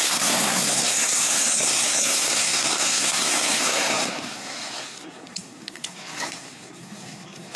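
A small Category 1 firework burning on the ground with a steady rushing hiss. The hiss starts suddenly, lasts about four and a half seconds, then dies away. Two sharp clicks follow about a second later.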